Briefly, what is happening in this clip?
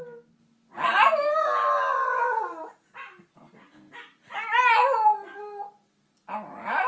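Shiba Inu howling with his head thrown back: about five long howls, each wavering up and down in pitch, with short gaps between them. He is howling along to a playback of his own singing.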